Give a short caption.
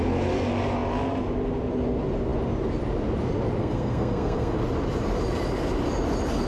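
Rail train running by, its motor pitch rising and falling.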